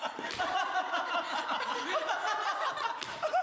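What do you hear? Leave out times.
A woman and two men laughing together, with a few sharp smacks of hands.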